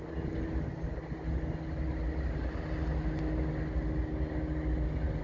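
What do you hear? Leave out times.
Diesel freight locomotives running with a steady deep rumble as they move slowly in to couple to the train.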